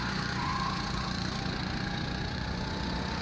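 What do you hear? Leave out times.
Go-kart engine running at racing speed, its pitch gliding gently up and down through the corners, under heavy wind rush from driving on the open kart.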